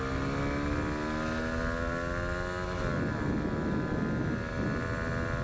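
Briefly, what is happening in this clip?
Motorcycle engine heard from the rider's seat while riding.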